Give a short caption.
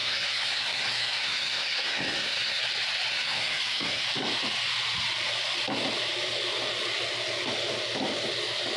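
Ground beef sizzling as it browns in a frying pan.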